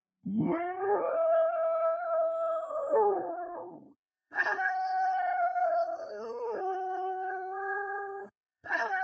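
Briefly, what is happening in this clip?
Wolf howling.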